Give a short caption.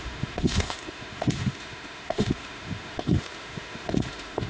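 A machete blade chopping and splitting thin dry sticks.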